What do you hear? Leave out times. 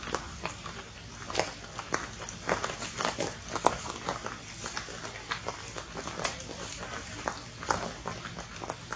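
Scattered clicks and taps as a young macaque handles a tin can on wet ground.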